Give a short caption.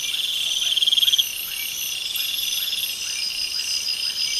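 Nighttime chorus of calling animals.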